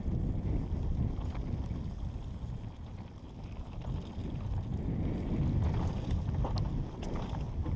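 Wind buffeting a helmet camera's microphone over the low rumble of a downhill mountain bike's tyres rolling down a dirt singletrack, rising and falling with speed. A few sharp clicks from the bike about six seconds in.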